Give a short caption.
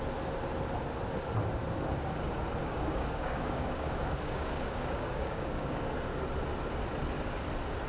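Steady low engine rumble on a docked car ferry's vehicle deck.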